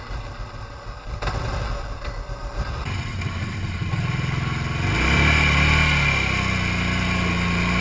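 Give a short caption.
Kawasaki ATV engine running as the quad is ridden over a dirt trail.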